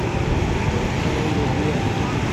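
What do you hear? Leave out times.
Steady outdoor city ambience heard from high up: a low hum of road traffic from the avenues below, with indistinct voices of people nearby.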